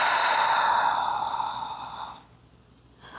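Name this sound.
breath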